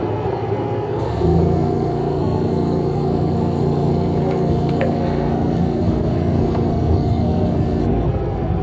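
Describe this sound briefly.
An electrofishing boat's machinery runs with a steady drone.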